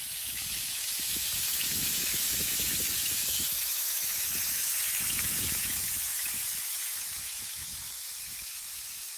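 Sardines sizzling on a grill over a wood fire: a steady hiss that swells a little in the middle, over an uneven low rumble.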